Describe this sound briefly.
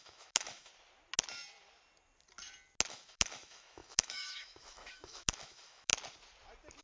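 Pistol shots fired one after another during a practical-shooting stage.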